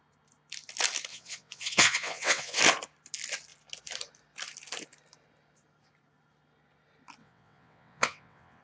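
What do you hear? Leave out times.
Trading cards being handled by hand: a few light clicks and taps.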